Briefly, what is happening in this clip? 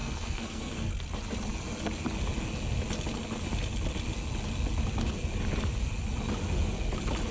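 Mountain bike rolling fast over a dirt singletrack trail: a constant rumble and rattle of tyres and frame over the ground, with a steady high buzz from the Hope Pro 4 rear hub freewheeling as the rider coasts.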